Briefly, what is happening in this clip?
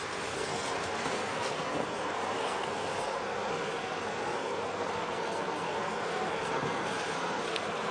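Sprinter van driving slowly, heard from inside the cab: a steady engine and tyre noise.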